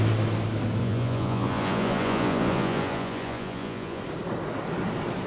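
Sea surf washing in a steady rushing hiss, under a low steady hum that fades out about one and a half seconds in. The whole sound sinks gradually quieter toward the end.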